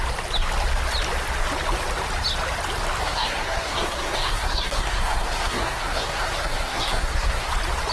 Strzelecka, Gorzów Wielkopolski, Polska - Park of roses.
Kłodawka river in the so-called park of roses.